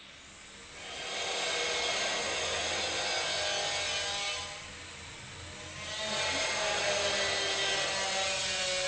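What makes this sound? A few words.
power tool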